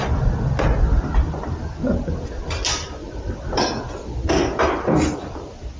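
Footsteps and light knocks on a stone church floor, irregular and spaced out, over a low background rumble.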